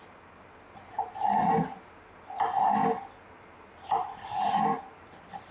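Kitchen knife slicing an English cucumber lengthwise on a wooden cutting board: three separate cuts, each lasting about half a second, about a second and a half apart.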